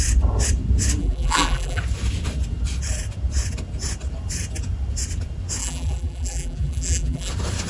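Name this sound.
scissors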